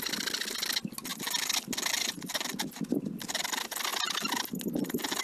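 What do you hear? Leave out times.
Hand saw cutting through a plastic pipe with repeated back-and-forth rasping strokes.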